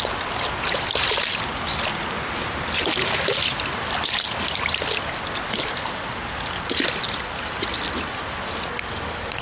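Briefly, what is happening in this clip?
A dog pawing and stepping in the shallow water of an inflatable kiddie pool, making irregular splashes and sloshes, sometimes several in quick succession.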